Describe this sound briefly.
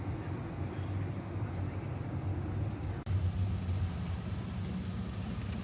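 Steady low rumble of road and engine noise heard inside a moving car's cabin.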